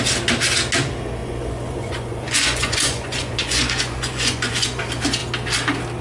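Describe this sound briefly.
Cat raking litter with its paw in a plastic LitterKwitter toilet-training tray, covering its droppings.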